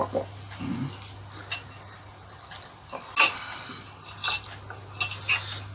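A few sharp clicks and clinks as a beef-foot bone and a spoon knock against a ceramic soup bowl while the meat is pulled apart by hand; the loudest click comes about three seconds in. A steady low hum runs underneath.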